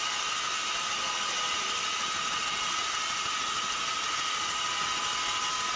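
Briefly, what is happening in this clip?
Horizontal band sawmill running: a steady machine whine over an even high hiss.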